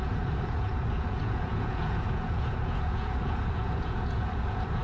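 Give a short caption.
Steady rush of wind and tyre noise from a road bicycle rolling along asphalt, with a deep rumble of wind buffeting the microphone.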